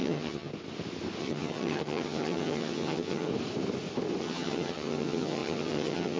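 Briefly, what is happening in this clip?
Snowboard sliding and carving through loose snow, a continuous rushing hiss and scrape of the board through the snow, mixed with wind on the board-mounted microphone. The noise drops briefly several times.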